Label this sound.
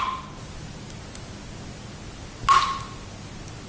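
water drip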